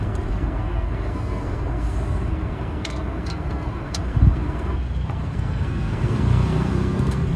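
Light metallic clicks, and one louder knock about four and a half seconds in, as a Hyundai i20 diesel's clutch pressure plate and disc are worked loose from the flywheel by hand. Steady vehicle and traffic noise runs underneath.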